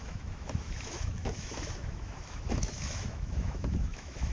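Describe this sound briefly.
Wind buffeting the microphone with a heavy, uneven rumble, while choppy water slaps and splashes against the kayak's hull.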